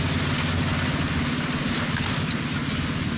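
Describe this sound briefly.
An engine running steadily as a low hum, with scattered light clicks over it.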